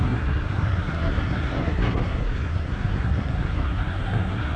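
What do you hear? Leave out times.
Steady wind rush on a GoPro's microphone during a motorcycle ride at speed, over the running of the motorcycle and the surrounding traffic, with a wavering whine in the background.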